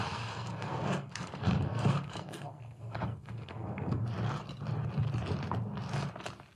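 Wet squelching and squishing of thick soap lather as hands squeeze and knead a soaked white soap bar and a sponge, with many small irregular crackles. A faint steady low hum runs underneath.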